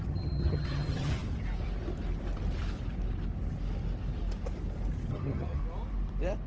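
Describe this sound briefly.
Steady low rumble of the sportfishing boat's diesel engines running.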